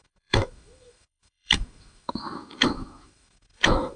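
Small Cudeman bushcraft knife carving a point on a wooden stick: four short, crisp cuts, about one a second, as the blade bites into the wood and slices off shavings.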